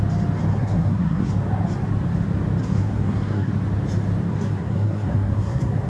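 Marker pen scratching across a football jersey's fabric in short, irregular strokes as it is signed, over a steady low hum.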